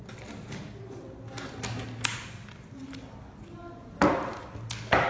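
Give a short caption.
Carbon trekking poles being handled on a wooden tabletop.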